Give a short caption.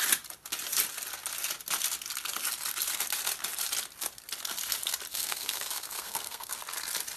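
Aluminium foil crinkling and crumpling as it is folded and pressed tight by hand, with a few brief pauses.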